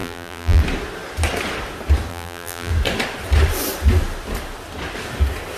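Bare feet stepping on a wooden floor: several soft, low thumps at uneven intervals.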